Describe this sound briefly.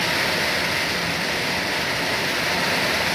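Cyclone wind gusting hard through palm and other trees, the gusts buffeting the microphone as a loud, steady rushing.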